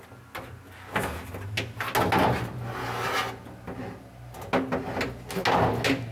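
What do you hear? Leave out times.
A heavy metal cabinet shelf being set onto its shelf hooks inside a garage storage cabinet: a run of clunks and knocks with metal scraping between them.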